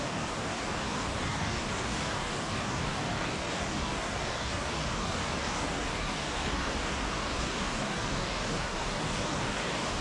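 Loud, steady rush of river water pouring over a concrete weir spillway and churning through the rocky rapids below it.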